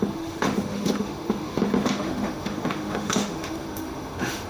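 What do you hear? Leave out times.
Light handling noise from a small folding knife and a metal bench vise on a wooden desk: a few scattered clicks and taps at irregular intervals.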